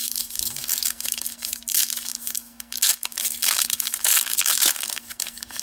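Foil wrapper of a Donruss baseball card pack being crinkled and torn open, then the cards pulled out of it: a dense crackling rustle, loudest in the middle and easing off near the end.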